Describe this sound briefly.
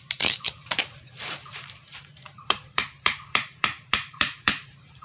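A knife cutting and shaving a thin wooden stick by hand. Clusters of sharp cracks and clicks come in quick runs of several at a time, with scraping in between.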